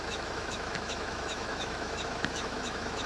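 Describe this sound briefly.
Vehicle engine idling steadily.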